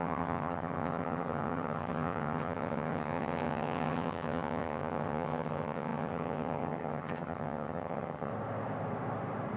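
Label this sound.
engine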